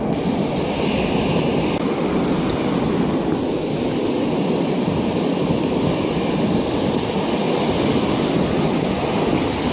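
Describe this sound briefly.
Ocean surf washing through the shallows, a steady rush of breaking waves and foaming water.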